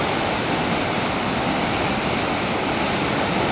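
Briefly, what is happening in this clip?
Ocean surf breaking and washing over a rocky shoreline: a steady, unbroken rush of churning water.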